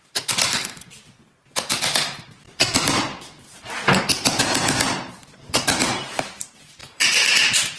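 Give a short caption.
Hand tools striking wood: about eight short bursts of quick, sharp taps, several strikes to each burst, separated by silent gaps.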